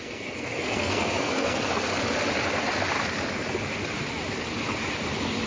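Tubewell outlet gushing water into a concrete tank: a steady rush of splashing water that grows louder about a second in.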